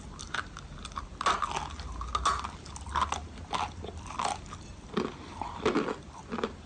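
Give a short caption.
Chunks of dry Turkistan white clay being bitten and chewed close to the microphone.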